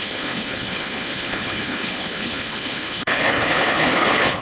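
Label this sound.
water tap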